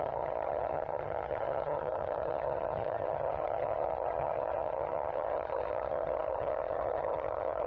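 HO scale model train running along the track: a steady whirring rumble of wheels on rail and motor, heard close up from a camera riding on the train, with a soft low bump about two and a half seconds in.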